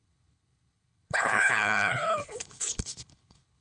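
A loud, high-pitched vocal screech about a second long, its pitch sliding down, voiced as a toy dinosaur's cry. It is followed by a few sharp clicks and knocks as the plastic toy dinosaurs are handled on the carpet.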